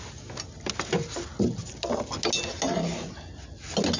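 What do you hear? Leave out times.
Metal clanking, rattling and scraping as a 2006 Chevy Cobalt's wiper motor and linkage assembly is worked loose and pulled out of the cowl, in several irregular clusters with quieter gaps between.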